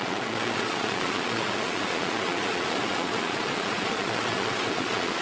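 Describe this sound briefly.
Steady rush of water from a boulder-strewn mountain stream and waterfall.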